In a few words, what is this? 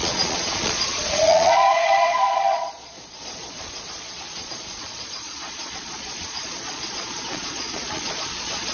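steam locomotive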